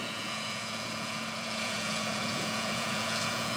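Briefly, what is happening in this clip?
John Deere 7720 Turbo combine harvesting soybeans: its turbocharged six-cylinder diesel running under load together with the threshing and separating machinery, a steady droning whine whose pitch slides briefly a few times.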